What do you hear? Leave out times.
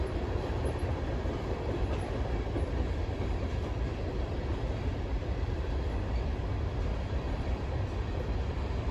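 Covered hopper cars of a freight train rolling across a steel truss bridge: a steady, low rumble with the clatter of wheels over the rail joints.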